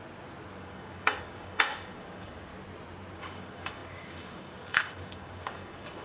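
Several sharp clinks of a utensil against a glass mixing bowl while bread crumbs are tipped in and stirred, the two loudest about one and a half and four and a half seconds in. A low steady hum runs underneath.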